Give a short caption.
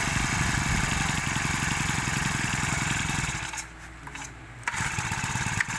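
Honda GX31 four-stroke brush-cutter engine running.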